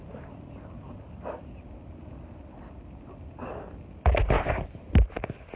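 Handling noise on a phone's microphone: a short cluster of loud thumps and rubbing beginning about four seconds in, the loudest bump near the end, over faint background hiss.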